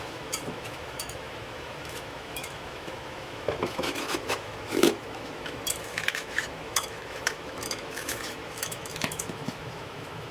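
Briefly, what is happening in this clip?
Kitchen knife slicing red bell peppers on a wooden cutting board.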